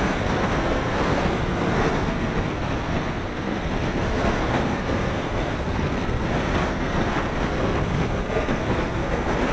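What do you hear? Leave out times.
Heavy wind rush buffeting a small camera's microphone on an open Caterham 7 at speed, with the car's engine running underneath.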